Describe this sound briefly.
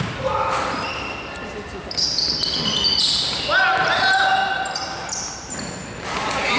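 Indoor basketball game echoing in a large sports hall: players' voices and shouts over the ball bouncing on the wooden court.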